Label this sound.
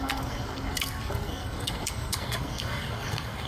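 eating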